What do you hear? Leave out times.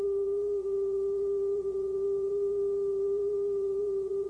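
Television broadcast test tone sounding with a station test pattern.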